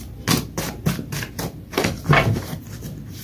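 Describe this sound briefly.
Paper index cards being handled and shuffled by hand: a run of short, crisp paper flicks and taps, some in quick succession.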